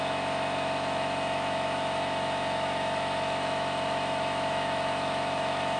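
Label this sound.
motor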